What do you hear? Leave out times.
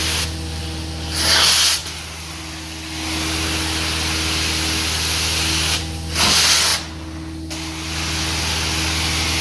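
Carpet extraction cleaner running with a steady low motor hum, its wand hissing with spray and suction in long strokes.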